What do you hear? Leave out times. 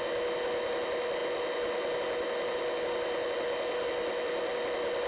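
Search and rescue helicopter's turbine and rotors heard from a litter slung below it: a loud, unbroken drone with steady high whining tones over a rushing hiss.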